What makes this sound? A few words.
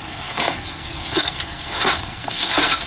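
plastic pipe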